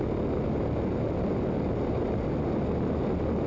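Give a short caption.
Waco biplane's engine and propeller at full power through the takeoff roll and climb-out, a loud steady drone with wind rushing past.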